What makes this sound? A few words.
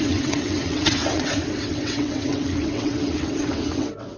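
boiling water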